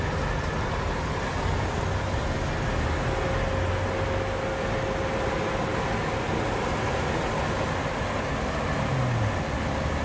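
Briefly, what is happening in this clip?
Steady vehicle noise of a car running.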